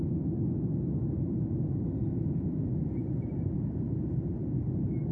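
Steady low rumble of engine and airflow noise inside a jet airliner's cabin during the climb.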